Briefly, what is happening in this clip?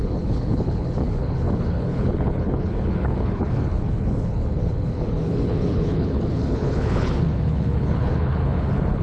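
Vehicle engine running on the move, its note rising and falling with speed, under a heavy rush of wind noise on the microphone.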